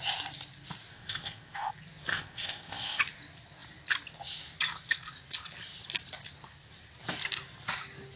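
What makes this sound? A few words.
bottle sucking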